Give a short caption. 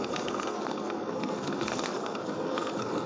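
Steady road and engine noise heard from inside a moving car.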